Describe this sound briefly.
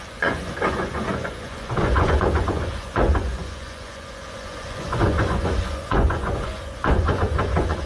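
Vegetables frying in a large pan on a commercial kitchen range, with repeated metallic clanks and scrapes of a utensil against the pan in bursts, over the steady hiss and hum of the kitchen's exhaust hood.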